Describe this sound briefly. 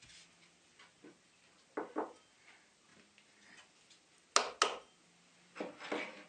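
Kitchen crockery and utensil sounds: the clatter of chopped apples and rice going into a metal pot, and several sharp knocks against bowls.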